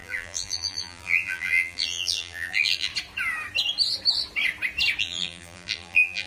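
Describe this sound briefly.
Chestnut-capped thrush singing: a nearly unbroken run of quick, varied phrases of whistles, chirps and trills, changing pitch from phrase to phrase, with only brief pauses.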